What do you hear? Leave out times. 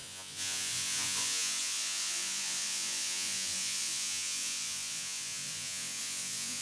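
N-gauge model trains, EF58 electric locomotives hauling passenger cars, running on the track: a steady hiss of small motors and wheels on rails with a few faint clicks. It grows louder.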